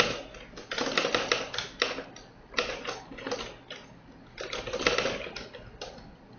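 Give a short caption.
Fast typing on a computer keyboard, in quick runs of keystrokes broken by short pauses.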